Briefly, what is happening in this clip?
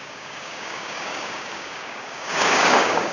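Ocean surf: a steady wash of waves.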